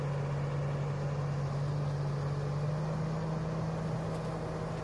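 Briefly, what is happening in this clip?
Heavy diesel engines of a KamAZ dump truck and a Komatsu PC330 crawler excavator running steadily.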